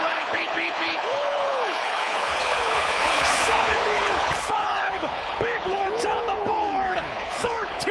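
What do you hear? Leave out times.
Basketball arena game sound.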